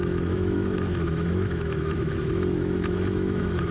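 Dirt bike engine running steadily, with no revving.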